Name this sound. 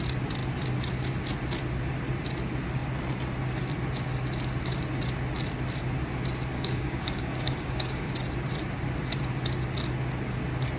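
wood carving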